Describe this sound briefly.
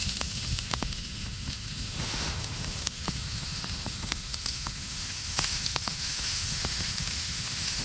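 Sausages sizzling in a small frying pan held over a campfire, a steady hiss with frequent sharp pops and crackles throughout.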